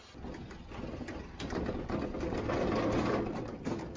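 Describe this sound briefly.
Ladder truck's engine and hydraulic lift running steadily with a fast mechanical rattle as the boom and loading platform are worked.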